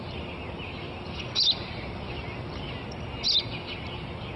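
A sparrow chirping: two short bursts of quick high notes about two seconds apart, over a faint steady background hiss.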